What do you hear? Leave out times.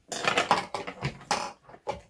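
Hands handling a hard plastic rifle case.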